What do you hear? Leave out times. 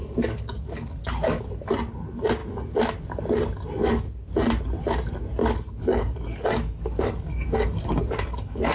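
A man chewing and biting food close to the microphone, eating goat meat and fufu with his fingers.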